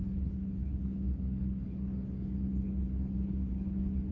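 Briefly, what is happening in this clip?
A steady, low engine drone at a constant pitch, with a deep rumble beneath it and no change in speed.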